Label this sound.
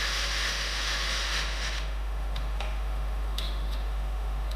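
cordless drill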